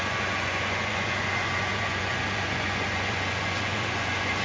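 BMP Voghera Model 26 all-geared heavy-duty lathe running at its maximum spindle speed: a steady, even hum with a faint high-pitched tone. The seller takes it as free of gearbox and spindle noise or vibration, the sign of a machine in excellent condition.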